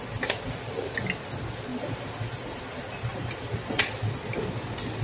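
Steel ladle pressing and scraping the browned milk solids left from making ghee inside a metal tea strainer, giving faint scrapes and a few light metal clicks. The loudest click comes about four seconds in.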